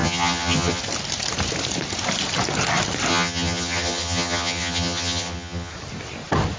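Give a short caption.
Steady rustling and scraping with scattered small clicks and crunches of stones and dry debris underfoot during fence work.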